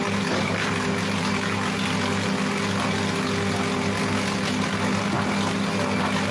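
Electric stand mixer running steadily, its motor humming as it kneads a stiff cookie dough in the rotating bowl.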